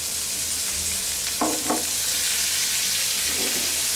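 Sliced onions sizzling steadily in hot oil in a frying pan. A spatula stirring them knocks against the pan twice in quick succession about one and a half seconds in, then a couple more times near the end.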